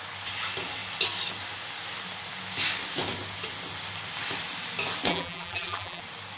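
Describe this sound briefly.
Beef liver and vegetables sizzling steadily in an aluminium wok while a metal spatula stir-fries them, scraping and knocking against the pan.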